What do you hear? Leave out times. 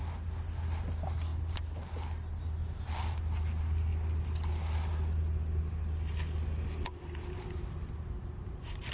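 Water sloshing around a small paddle boat.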